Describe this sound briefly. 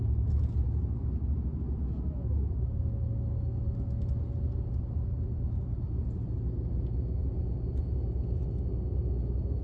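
Steady low rumble of a bus's engine and tyres heard from inside the passenger cabin while it drives, with occasional faint clicks and rattles.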